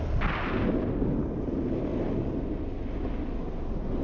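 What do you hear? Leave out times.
Wind rushing over the camera microphone while a snowboard slides down a groomed slope.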